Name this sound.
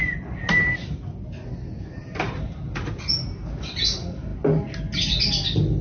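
active speaker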